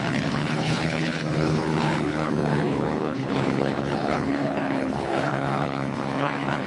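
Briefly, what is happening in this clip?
Several racing motorcycle engines revving hard as the bikes ride past, their pitch climbing and dropping through gear changes.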